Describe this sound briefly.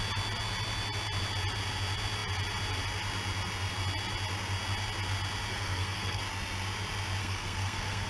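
Quadcopter drone's electric motors and propellers whining steadily in flight, heard close up from its own onboard camera, over a low hum.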